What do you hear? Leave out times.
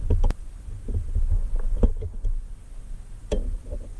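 Needle-nose pliers clicking and tapping as a small steel E-clip is worked onto the shaft of a pressed-steel Tonka toy forklift, with irregular light metal clicks over a steady low rumble.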